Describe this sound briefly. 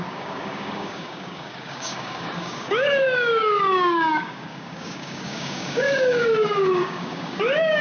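FDNY fire truck siren sounded as the rigs pull out of quarters on a run.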